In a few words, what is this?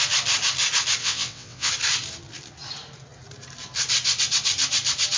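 rusk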